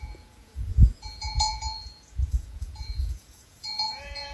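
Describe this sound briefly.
Livestock bells clinking irregularly.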